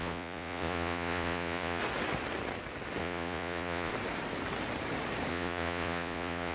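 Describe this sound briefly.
Storm wind buffeting a camping tent.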